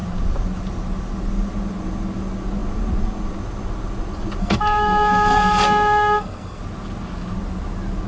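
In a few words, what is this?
car horn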